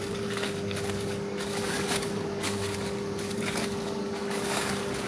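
Paper wrapping rustling and crackling in gloved hands as a new fuel filter element is unwrapped, with a string of short crinkles. Under it runs a steady machine hum.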